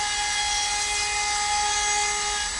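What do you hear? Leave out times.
Table-mounted router running with a steady high whine as its bearing-guided bit profiles the edge of a plywood cutting board.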